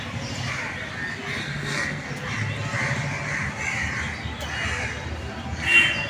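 Crows cawing again and again in short harsh calls over a low steady street hum, with one louder call near the end.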